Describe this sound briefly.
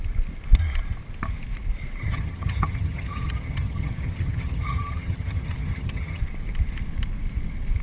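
Mountain bike ridden fast over a dirt single-track trail: a steady low rumble of wind buffeting the camera microphone and tyres on the dirt, with frequent clicks and rattles from the bike jolting over bumps.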